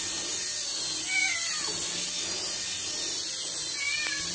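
Domestic cat meowing twice, short calls that fall in pitch: one about a second in and another near the end.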